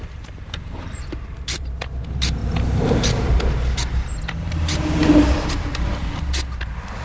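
A road vehicle passing, its rumble swelling to a peak about five seconds in and then fading, with scattered sharp clicks and knocks from a plywood panel and cordless drill being handled.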